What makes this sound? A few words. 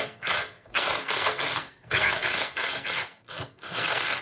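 cordless driver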